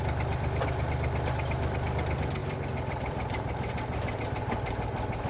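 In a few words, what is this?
diesel locomotive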